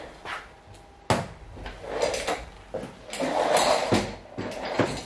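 A few short knocks and clunks with rustling, like furniture and things on a desk being handled as a person gets up and moves about in a small office.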